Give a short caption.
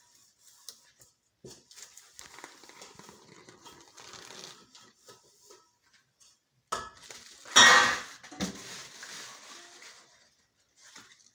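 Pumpkin stems being snapped and their stringy outer skin peeled off by hand, with intermittent crisp snapping and tearing over leaf rustling.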